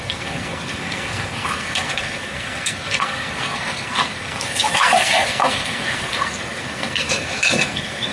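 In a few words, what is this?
camp cookware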